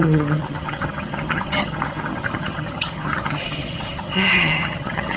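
Pot of chicken curry bubbling at a boil, with a sharp clink of the glass pot lid about one and a half seconds in and a wooden spoon stirring the thick gravy.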